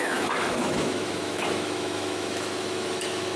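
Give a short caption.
Injection moulding machine cycling a mould: a steady mechanical hum, with clicks and knocks as the mould opens and closes and parts come out.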